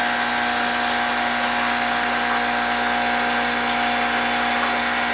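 Ascaso Dream Up V2 espresso machine's vibratory pump running steadily while a steady stream of water hisses out of the open steam wand. It is flushing the steam out of the boiler to bring the temperature down after steaming milk, before espresso can be made.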